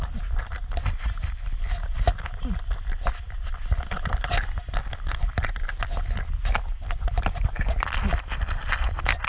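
Back-mounted GoPro on a trotting Schnoodle: the camera and harness jostle with each stride, giving a run of knocks and clicks from the metal leash clip and tag over a heavy low rumble of fur and motion rubbing against the housing.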